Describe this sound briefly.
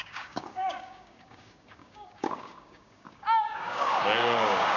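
Tennis rally on a clay court.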